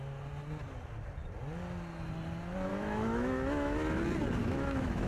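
Kawasaki Z900's inline-four engine accelerating hard through the gears: a shift about a second in, then the revs climb steadily for over two seconds, a brief dip at the next upshift just past four seconds, and a steady pull after it.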